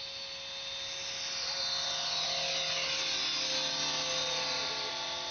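Engine of a Boehle's Giant model airplane running on its takeoff and climb-out. It grows louder as the model lifts off and passes close by about two and a half to three and a half seconds in, its pitch falling as it goes past, then eases off as it climbs away.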